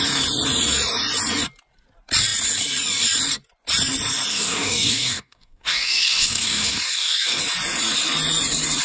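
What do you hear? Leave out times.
Ryobi angle grinder with a cut-off wheel cutting through a steel floating-shelf bracket rod, a steady high grinding whine.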